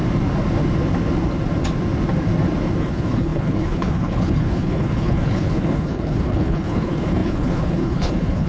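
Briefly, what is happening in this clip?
Steady rumble of cabin noise inside a Boeing 777 taxiing after landing, its engines near idle.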